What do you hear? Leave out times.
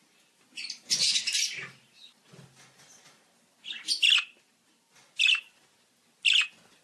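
Budgerigar calling.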